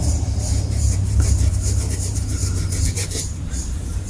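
Small paintbrush stroking across canvas: a run of quick, faint, scratchy strokes that stop near the end.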